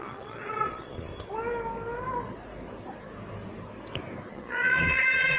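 A cat meowing three times, two faint calls early and a louder, longer call of about a second near the end.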